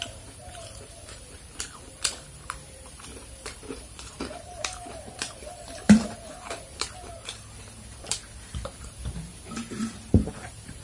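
Eating at a table: chewing, with sharp clicks and knocks of a spoon and hands against metal bowls and a plate. The loudest knocks come about halfway through and near the end. Soft, repeated cooing calls of a bird sound in the background.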